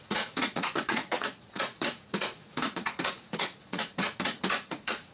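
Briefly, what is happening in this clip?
Hockey stick blade knocking an eight-ounce hard plastic FlyPuck training puck from side to side on a plastic shooting pad while stickhandling.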